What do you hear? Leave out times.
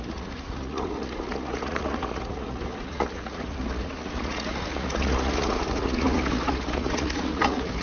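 Mountain bike rolling along a dirt forest trail: steady tyre and drivetrain noise with occasional clicks and knocks as the bike goes over bumps, under a low rumble of wind.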